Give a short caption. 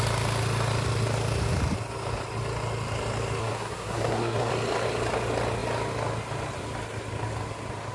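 A motor vehicle engine running steadily with a low hum.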